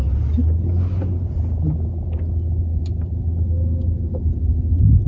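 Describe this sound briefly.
Steady low rumble of a boat engine running.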